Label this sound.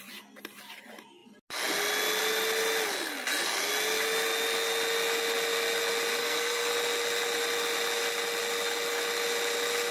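food processor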